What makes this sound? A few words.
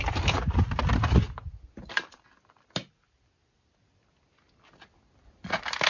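footsteps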